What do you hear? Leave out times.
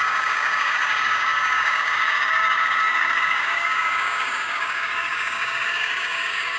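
Sound decoder in an N gauge Dapol Class 68 model locomotive playing a Class 68 diesel engine sound through its small twin speakers. The engine note runs on throughout.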